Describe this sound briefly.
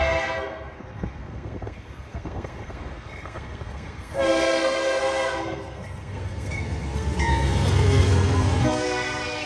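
Multi-note air horn of a GE Dash 9-44CW diesel-electric locomotive leading a freight train, sounding a series of warning blasts for a grade crossing: long, short, long, short.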